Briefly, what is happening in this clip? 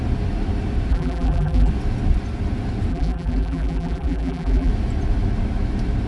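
Inside a moving vehicle's cabin while it drives on beach sand: a steady low drone of engine and tyre rumble, with a few faint ticks and rattles here and there.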